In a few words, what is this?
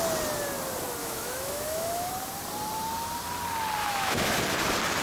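rushing noise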